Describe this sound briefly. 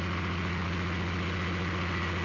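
Komatsu D58P bulldozer's diesel engine running steadily under load as its blade pushes dirt: a deep, even drone with a faint high whine above it.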